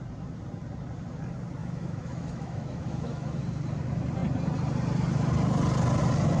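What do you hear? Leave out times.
A motor vehicle approaching along a road.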